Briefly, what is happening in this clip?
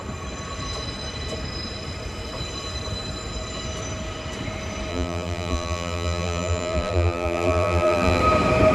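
PESA Elf EN76 electric multiple unit approaching at low speed and running past, with a steady high-pitched whine and squeal over the rumble of the wheels.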